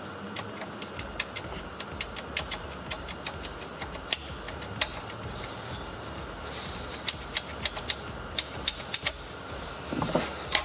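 Irregular sharp metallic clicks and taps as the metal retaining clips on a car audio amplifier's steel mounting bracket are pushed and worked loose by hand. The clicks come more thickly near the end.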